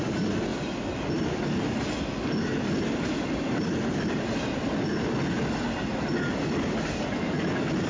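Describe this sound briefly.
Freight train of autorack cars rolling past, a steady loud rumble of steel wheels on rail with a regular clickety-clack over the rail joints.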